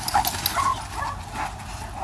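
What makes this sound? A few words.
dog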